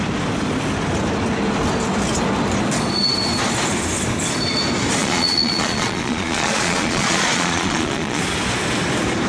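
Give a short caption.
A long freight train rolling past close by, its wagons rumbling and clattering over the rail joints, with short high wheel squeals now and then.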